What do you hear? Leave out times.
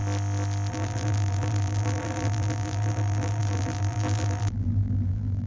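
Soft rain.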